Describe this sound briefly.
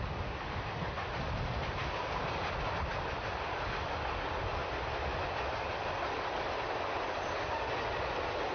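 Freight train cars rolling past at steady speed, a continuous rumble with the wheels clicking over the rail joints.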